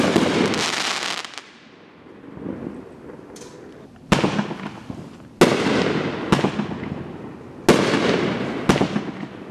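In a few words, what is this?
firework cake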